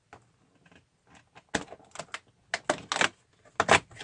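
A cardboard advent calendar door being worked open by hand: irregular clicks, taps and rustling of card, sparse at first and denser and louder in the second half.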